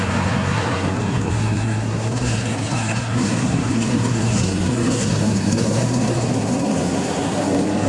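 1971 Pontiac LeMans Sport's 400 cubic-inch V8 running through its dual exhaust, idling steadily, then pulling away with the revs rising about six seconds in.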